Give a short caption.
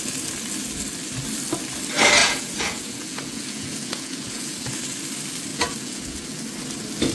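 White asparagus pieces frying in melted butter in a frying pan, with a steady sizzle. A spatula stirs and turns them.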